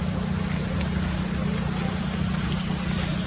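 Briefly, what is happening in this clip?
Steady, unbroken insect chorus of crickets or cicadas: a continuous high-pitched shrill drone over a low steady hum. A few brief clicks and short chirps stand out.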